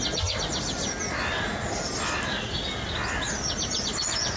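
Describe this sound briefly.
Background birdsong: small birds chirping with quick high trills.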